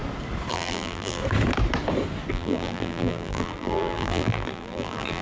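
Close-miked crunching as a large round crisp biscuit is bitten into and chewed: a string of sharp cracks, loudest about a second and a half to one and a half seconds in, then softer crunching chews.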